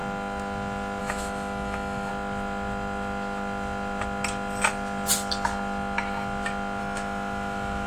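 Steady electrical hum, with a handful of light metallic clicks and taps in the middle as a compression tester's hose fitting is handled and unscrewed from a spark plug hole.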